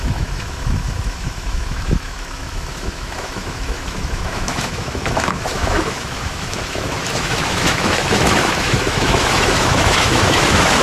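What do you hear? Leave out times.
Land Rover Discovery 4 driving over an iced-over track, its tyres crunching and cracking through the ice over a low rumble, with wind buffeting the microphone.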